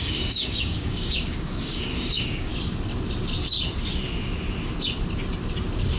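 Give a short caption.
Small birds chirping and twittering throughout.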